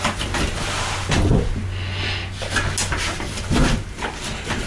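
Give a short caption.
A few faint taps and soft rustles as a paperback picture book is opened and its pages handled and turned, over quiet room tone.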